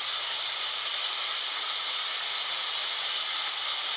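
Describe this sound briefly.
Large sawmill band saw running and ripping lengthwise through a thick timber plank as it is fed along the table: a loud, steady hiss.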